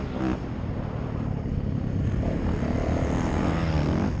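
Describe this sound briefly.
Dirt bike engine revving up and down through the gears as it is ridden at speed around a motocross track.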